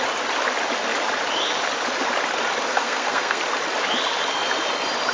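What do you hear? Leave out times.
A shallow river flowing steadily over stones and gravel, an even rush of water.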